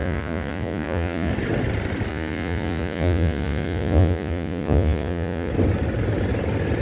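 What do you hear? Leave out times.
Express train running, heard from on board: a steady rumble with irregular sharp knocks from the wheels on the track.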